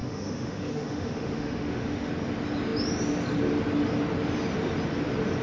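Early-morning town ambience: many small birds chirping in quick, high twitters, with one louder downward-sweeping call about three seconds in, over a steady low mechanical hum and the hiss of distant traffic.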